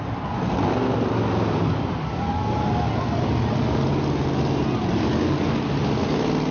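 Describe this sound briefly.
Monster truck engine revving hard again and again, its pitch climbing and falling with each burst of throttle.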